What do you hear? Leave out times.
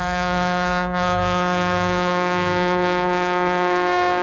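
Bus air horn sounding.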